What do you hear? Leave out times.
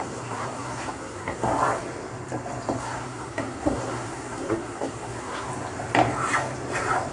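Wooden spatula stirring a thick gravy of green peas and paneer cubes in a non-stick pot, with irregular soft scrapes and knocks against the pot, over a low steady hum.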